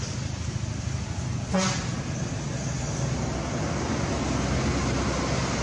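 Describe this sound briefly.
A motor vehicle passing.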